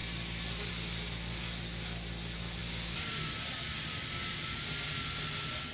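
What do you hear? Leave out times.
Slow-speed dental contra-angle handpiece running with a white polishing cup against a front tooth: a steady high whine with hiss.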